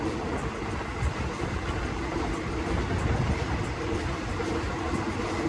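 Steady running noise of a passenger train heard from aboard a coach: the wheels rumbling on the rails, with a faint steady hum over it.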